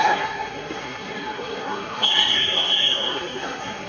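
Crowd and coaches shouting in a gym, then a referee's whistle blown once, a steady high tone lasting about a second from about halfway through, the signal to stop the wrestling.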